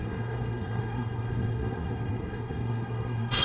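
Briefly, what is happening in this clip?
ThyssenKrupp Oildraulic hydraulic elevator car descending with a steady low hum.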